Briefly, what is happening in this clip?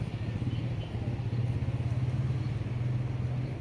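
Street traffic.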